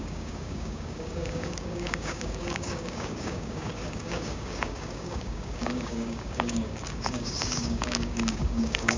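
Boston terrier licking and chewing at her own paw: faint wet licks and small nibbling clicks.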